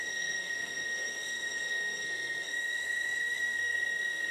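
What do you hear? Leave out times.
Metal lathe cutting a part, the tool giving a steady high-pitched squeal with overtones, typical of tool chatter.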